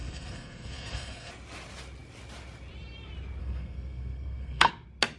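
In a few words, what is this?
food preparation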